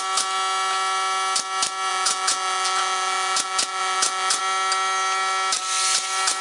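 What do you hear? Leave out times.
Pneumatic nail gun firing brads into pine boards, one sharp shot after another in quick succession.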